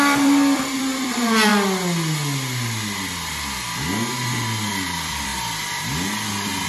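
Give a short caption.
Honda Civic FN2 Type R's 2.0-litre i-VTEC four-cylinder on a rolling road, in a full-throttle power run.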